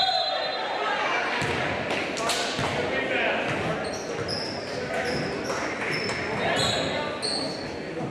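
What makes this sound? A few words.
scoreboard buzzer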